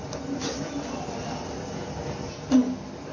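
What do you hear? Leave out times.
Metal spatula clinking and scraping against a cooking pot as rice is stirred into boiling chicken stock, with a few sharp knocks.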